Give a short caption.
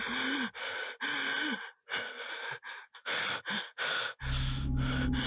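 A person gasping and breathing in quick, ragged breaths.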